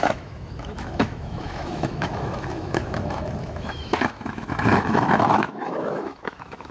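Skateboard wheels rolling over rough stamped concrete, a steady rumble, with several sharp clacks of a board striking the ground during a trick attempt. The rolling stops about five and a half seconds in.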